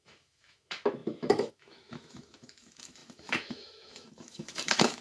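Parcel packaging being pulled open by hand: irregular crinkling and tearing noises, starting about a second in.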